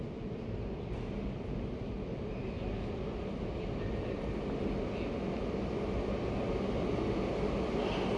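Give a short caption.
Metro train running on the rails with a steady rumble and a whine that slowly falls in pitch as it slows.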